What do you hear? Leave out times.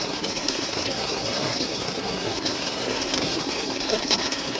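Car tyres rolling over a gravel road, heard from inside the car as a steady rushing, crackling noise, with a few short louder swells.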